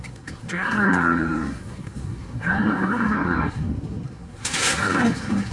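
Dromedary camel calling: three drawn-out calls of about a second each, with a burst of breathy noise around the third.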